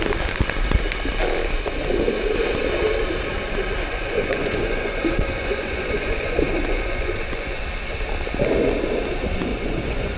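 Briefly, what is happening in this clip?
Underwater sound picked up by a submerged camera: a steady gurgling water noise with scattered sharp clicks and a few faint, short high whistles from the dolphin pod. Two louder gurgling swells come late on.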